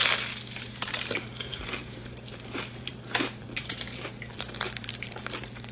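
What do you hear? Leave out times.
Crunchy food being bitten and chewed, with irregular crisp crunches and sharp bites.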